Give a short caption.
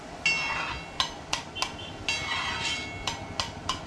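Flat metal spatula clanking and scraping on a large flat metal griddle in many sharp, uneven strikes, as fried shredded cabbage and cracked eggs are stirred and chopped together.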